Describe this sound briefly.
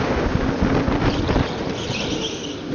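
Electric go-karts running at speed.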